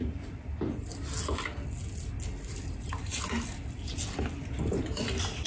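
Metal spoon stirring raw rice into wet chopped tomatoes in a glass bowl: irregular wet scrapes and light clinks of the spoon against the glass, with a louder scrape near the end.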